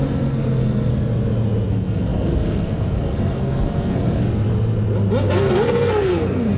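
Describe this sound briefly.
Motorcycle engines revving over a steady low rumble.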